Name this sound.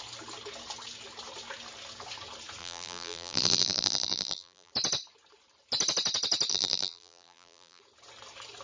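songbird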